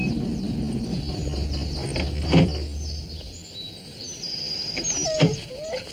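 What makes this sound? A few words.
birds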